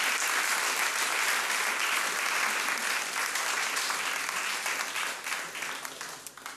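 Audience applause, a dense patter of many hands clapping that thins out and dies away over the last couple of seconds.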